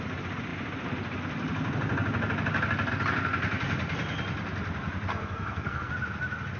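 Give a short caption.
Road traffic.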